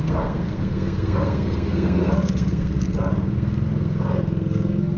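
A motorcycle engine running steadily, under the chewing and faint crunching of a crisp fried banana roll (turon) eaten close to the microphone.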